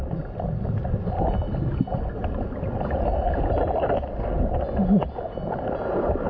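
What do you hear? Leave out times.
Muffled underwater noise as heard by a camera held in the sea at night: a steady low rumble of moving water and bubbles.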